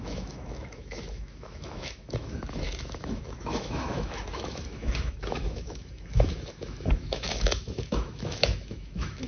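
Sulcata tortoise eating, biting and crunching its food in an irregular run of crisp crunches that grow louder and sharper in the second half.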